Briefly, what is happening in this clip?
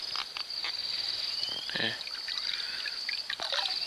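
Steady high insect trill, with small splashes and drips of water as a hand gropes in shallow pond water for a swamp eel.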